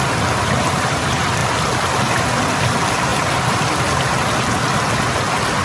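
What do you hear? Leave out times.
Mountain stream rushing over small rock-ledge cascades: a steady, even rush of water.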